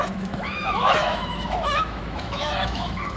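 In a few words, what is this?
animal distress call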